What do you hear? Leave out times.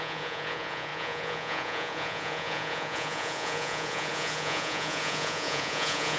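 Six-axle electric locomotive FZe 6/6 2002 (ex-MOB DZe 6/6) approaching with a train of vintage coaches: a steady whine from its motors and gearing gets louder as it nears.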